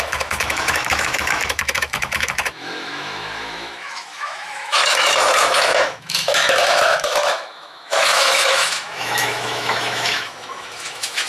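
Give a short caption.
Glassware and utensils clinking and rattling in about six short, separate bursts, the small sounds of iced drinks being made in a kitchen.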